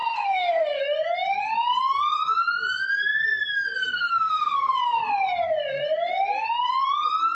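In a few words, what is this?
siren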